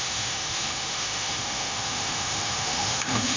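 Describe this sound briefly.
Thin-sliced pork belly with leek and kimchi sizzling steadily as it fries in a nonstick pan.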